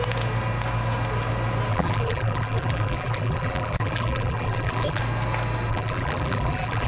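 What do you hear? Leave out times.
Burning wood crackling and popping in the roof of a farmhouse on fire, with many short sharp cracks over a steady low engine drone.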